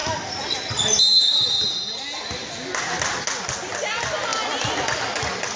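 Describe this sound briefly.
Basketball dribbling and bouncing on a gym floor during a youth game, with squeaks and thuds of play, under spectators' chatter and shouts that echo in a large hall.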